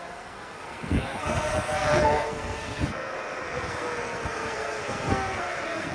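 Harley-Davidson LiveWire electric motorcycle whining: a thin motor whine that rises in pitch as it pulls away, then slowly falls as the bike comes back. Low thumps come in about a second in and fade by about three seconds.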